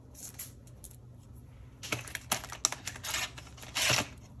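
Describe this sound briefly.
Pen scratching on paper while colouring in a printed chart: sparse faint strokes.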